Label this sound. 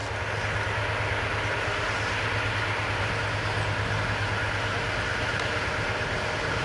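diesel locomotive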